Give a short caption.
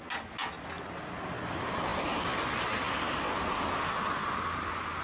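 Road traffic passing on a wet road.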